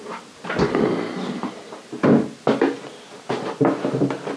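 A fridge door being opened, with a run of knocks and clunks as things inside are handled.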